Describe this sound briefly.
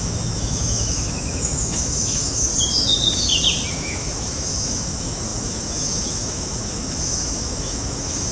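Forest ambience.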